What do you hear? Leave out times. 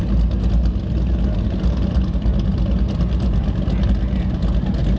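High-performance catamaran powerboat's engines idling as the boat creeps away from the dock, a steady low rumble.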